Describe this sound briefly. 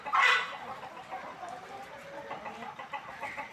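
A flock of egg-laying hens clucking continuously, with a few louder calls standing out.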